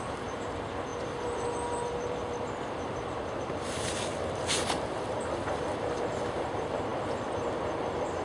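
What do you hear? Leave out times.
Steady outdoor background rumble and hiss with a faint steady hum.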